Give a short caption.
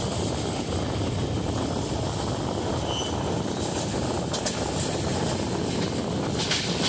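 Antyodaya Express passenger train running at speed, heard from an open coach doorway: a steady rush of air and wheel noise on the rails.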